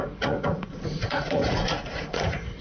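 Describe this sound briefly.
Small irregular clicks, scrapes and taps of a screwdriver and wire working at a furnace control board's terminal screw, as a thermostat common wire is fastened.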